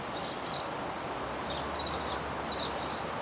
Ulflingen, Luxemburg - Nature path Cornelys Millen, bird listenining station
Auf den Naturpfad Cornelys Millen, in einer Holzhütte, die hier für Wanderer eingerichtet wurde, die sich die Zeit nehmen den Vogelstimmen auf und um den nahen Teich zu lauschen.
On the nature path Cornelys Millen, inside a wooden hut, that has been constructed for walkers that take the time here to listen to the birds at and around the nearby pond.
Luxembourg, 6 August 2012